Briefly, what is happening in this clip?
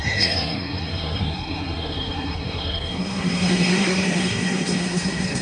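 M62M diesel locomotive hauling coal wagons at low speed over a low rumble.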